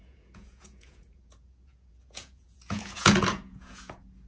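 Blue painter's tape being handled: a few faint clicks, then one loud rasp about three seconds in as tape is pulled and torn.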